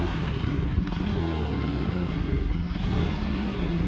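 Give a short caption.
Bajaj Pulsar NS200's single-cylinder engine running loudly through an underbelly silencer whose inner pipe has been cut short.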